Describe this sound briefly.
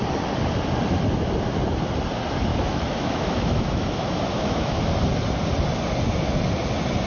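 Steady rush of floodwater pouring over the spillway of an overflowing dam, mixed with wind buffeting the microphone.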